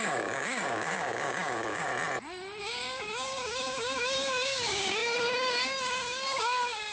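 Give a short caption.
Tamiya Nitrage's FR-32FX 5.2cc nitro engine running as the truggy drives, its pitch rising and falling with the throttle.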